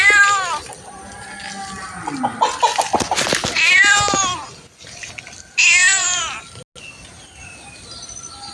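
A cat meowing three times, each meow a short rise-and-fall of under a second, with a few sharp clicks just before the second meow.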